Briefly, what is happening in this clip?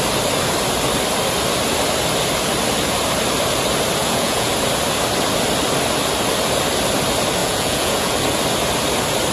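Waterfall and river water rushing steadily over rock ledges into a pool, an even, unbroken roar of falling water.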